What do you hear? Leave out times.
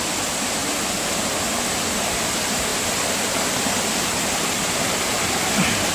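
Rushing water of a mountain stream and its small waterfall, a steady hiss that grows slowly louder.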